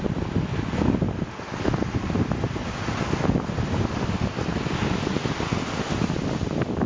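Surf breaking and washing up a sandy beach, with wind buffeting the microphone in gusts.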